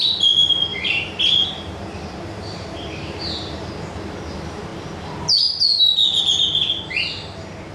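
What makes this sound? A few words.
songbird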